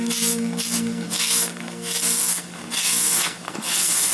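Airbrush spraying paint in short hissing bursts, about seven in a row, each a few tenths of a second to half a second long, as the trigger is pulsed to lay down flame strokes.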